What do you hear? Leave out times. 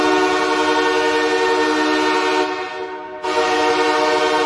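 Los Angeles Kings arena goal horn sounding in long, steady, reverberant blasts.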